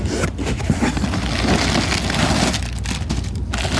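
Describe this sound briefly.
Cardboard box flaps being pushed open and plastic air-pillow packing crinkling as a hand rummages inside.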